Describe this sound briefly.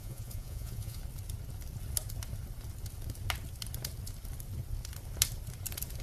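Wood fire crackling in a fireplace: scattered sharp pops and snaps over a steady low rumble.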